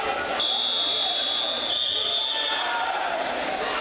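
A match clock buzzer sounds one long, steady high tone for about two seconds, marking the end of a wrestling period. Gym chatter runs underneath.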